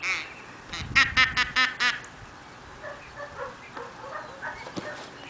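A duck quacking: one quack, then a rapid run of about six loud quacks a second or so in, followed by fainter sounds.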